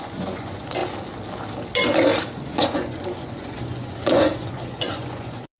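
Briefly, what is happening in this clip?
Spoon stirring soursop palya with grated coconut in a steel pot, with short scrapes and clinks against the pot at irregular intervals over a low sizzle.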